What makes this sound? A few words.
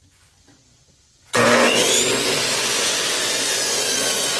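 miter saw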